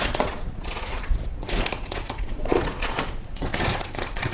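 Small plastic packets and wrappers rustling and crinkling as they are handled and searched through, in uneven spells with small crackles.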